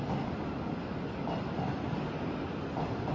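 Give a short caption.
Moscow Metro train running past along the station platform: a loud, steady rumble of wheels on rail with repeated clacks as the wheels cross rail joints.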